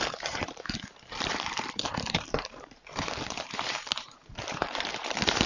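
Clear plastic wrapping around a panettone crinkling and crackling as it is pulled open by hand, in uneven spurts with short pauses.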